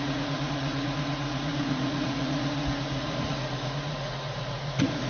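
Qidi X-One 2 3D printer's extruder motor feeding PETG filament down into the hot print head: a steady low mechanical hum. A single short click comes near the end.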